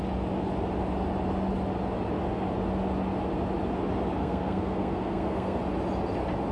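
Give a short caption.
SMRT Kawasaki C151 metro train running.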